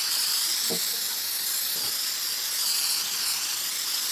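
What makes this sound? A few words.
drill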